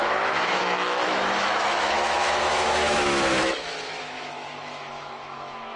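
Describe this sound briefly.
Drag racing V8 engines at full throttle in several abruptly cut segments, revving hard with the pitch sweeping up and down, between stretches of a steady low engine note.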